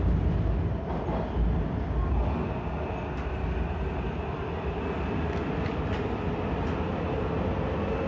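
WMATA Breda rehab metro car running through a tunnel, heard from inside the car: a steady, loud rumble of wheels and running gear. A faint motor whine comes in and rises slightly through the second half.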